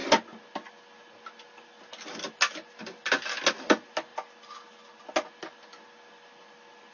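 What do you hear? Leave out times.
Household items being handled and set down on a counter.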